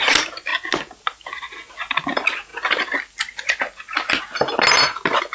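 Aluminium frame extrusions and cardboard parts boxes handled on a desk: scattered light clicks and knocks with cardboard rustling, and a denser clatter about four and a half seconds in.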